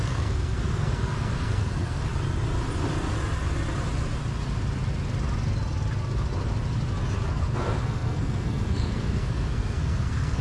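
Street ambience dominated by a steady rumble of road traffic.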